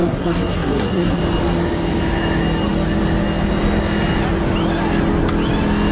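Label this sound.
motorcycle engine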